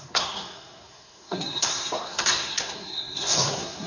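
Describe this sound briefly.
Şahveli KSM-180 kebab skewering machine at work: flat metal skewers slid in and drawn out.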